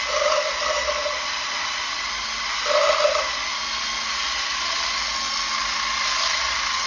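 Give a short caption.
Electric hand blender with its whisk attachment running steadily while beating raw eggs in a plastic beaker.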